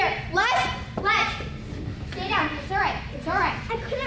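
Children's high-pitched voices calling out in several short cries that rise and fall in pitch, with no clear words.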